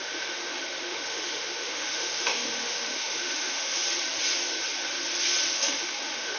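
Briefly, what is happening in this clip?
Ground tomato, green chilli, garlic and ginger paste sizzling in hot oil in a steel kadhai on a gas stove.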